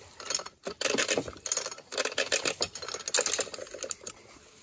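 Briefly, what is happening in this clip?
Hand-lever setworks of an antique Forano sawmill carriage being worked back and forth: irregular metallic clicks and clanks of the lever, pawl and toothed gear, in several runs with short pauses. The mechanism works as it should.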